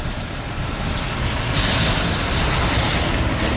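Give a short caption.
Class 8 diesel trucks, dump trucks among them, driving close by on a city street, with a steady low engine drone and tyre noise.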